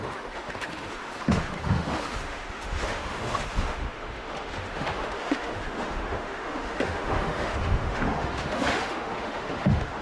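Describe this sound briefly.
Kayak moving on river water.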